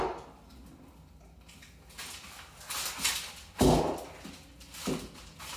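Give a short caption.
Irregular knocks, clunks and scrapes of metal and wood as a cast iron radiator is worked on a wooden furniture dolly.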